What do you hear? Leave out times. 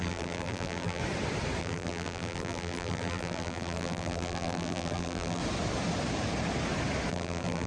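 A large waterfall rushing steadily, falling water and spray making an even, unbroken noise.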